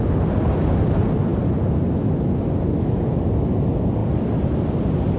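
Ocean surf rolling and breaking, mixed with wind: a deep, steady rush.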